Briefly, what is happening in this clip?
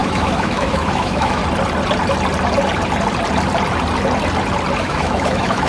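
Garden fountain running: water bubbling up from a brass nozzle and splashing back into a stone basin, a steady, unbroken splashing.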